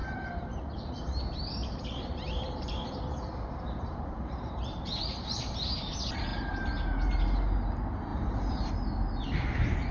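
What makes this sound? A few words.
birds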